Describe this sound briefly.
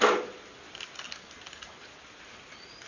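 Irregular knocks and light metallic clinks of hand work on an electric motor stator: a wooden mallet tapping the copper winding coils down into the metal stator housing, with tools and wire handled between the taps.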